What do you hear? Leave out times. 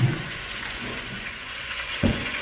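Beef and potato pieces sizzling in a stainless steel pot while being stirred with a wooden spoon, which knocks against the pot now and then. The sizzle slowly dies down.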